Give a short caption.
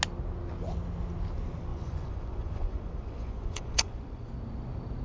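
Low, steady rumble of wind and handling on a chest-mounted camera's microphone, with faint scattered ticks.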